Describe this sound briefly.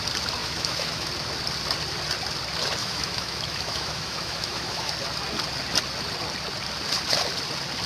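Steady rush of water, with a few sharp splashes as fish thrash in shallow muddy water.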